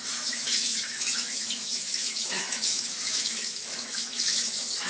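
Handheld shower running steadily, spraying water onto a small wet dog in a bathtub.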